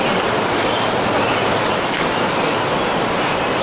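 Steady, fairly quiet outdoor background hiss of a backyard garden, with one small click a little after two seconds in.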